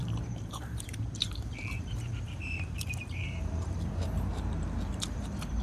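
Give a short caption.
Close-up biting and chewing of boiled bamboo shoots, with many small crisp clicks and crunches, over a steady low rumble.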